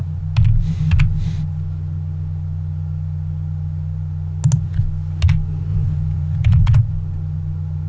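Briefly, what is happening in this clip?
Computer keyboard keystrokes and mouse clicks.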